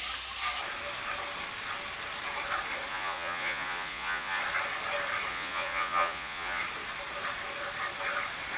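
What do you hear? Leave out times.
Minced garlic and sage sizzling steadily in melted butter in a skillet as they are sautéed until the garlic browns, with a wooden spatula stirring and scraping against the pan in small clicks.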